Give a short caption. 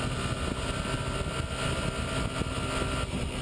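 Yamaha R15's single-cylinder four-stroke engine heard from the bike at highway speed, under a strong rush of wind on the microphone.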